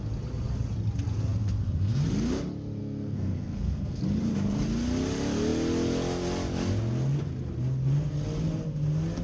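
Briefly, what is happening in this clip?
Demolition derby car engine revving hard and easing off over and over.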